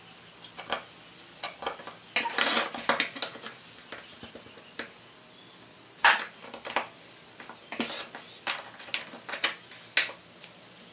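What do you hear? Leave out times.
Rotary tool whining at a steady pitch as its small bit grinds at a joint on a pressed-steel toy truck.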